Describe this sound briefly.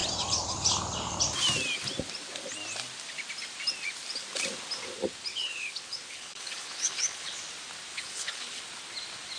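Long-tailed finches chirping over a dense, steady background of high buzzing chatter and low rumble.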